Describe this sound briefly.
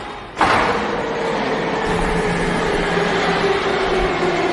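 Subway train sound.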